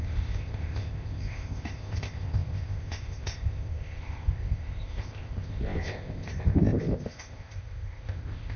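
Freight train of covered railcars rolling past, a steady low rumble with wheels clicking over the rail joints. A louder noise swells about five and a half seconds in and cuts off suddenly a second and a half later.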